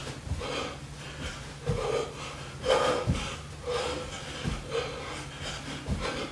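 A man breathing hard through repeated exercise reps, with a sharp breath about once a second. Soft low thumps of his feet on the carpet fall in between.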